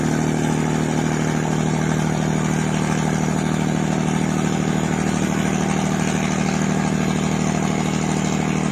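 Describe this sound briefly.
A boat engine running steadily.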